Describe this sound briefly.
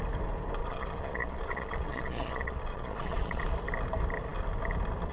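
A bicycle rolling along at speed on asphalt, heard from the handlebars: wind rushing over the microphone and tyre noise.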